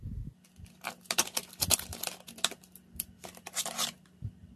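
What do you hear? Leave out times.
Crinkling and tearing of small cardboard makeup packaging.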